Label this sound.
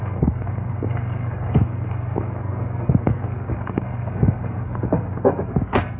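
soundtrack crackle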